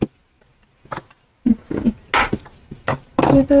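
A few light, scattered clicks and knocks of craft supplies (ink pads and brushes) being picked up and set down on a tabletop, with a sharper clack about halfway through.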